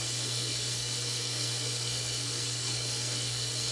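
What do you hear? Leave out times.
Belt grinder running idle with nothing against the belt: a steady low motor hum with an even hiss over it.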